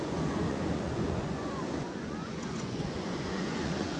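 Sea surf breaking and washing up a sandy beach, a steady wash of noise, with wind buffeting the microphone.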